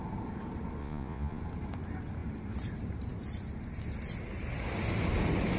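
Small open fire of twigs and dry leaves crackling faintly with a few sharp snaps, under a steady rush of outdoor wind on the microphone that swells about five seconds in.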